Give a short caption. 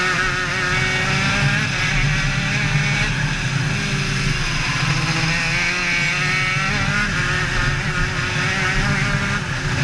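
TM KZ 125cc two-stroke shifter kart engine running at race pace, its revs climbing and falling again and again through the lap.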